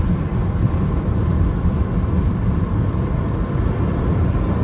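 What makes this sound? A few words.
car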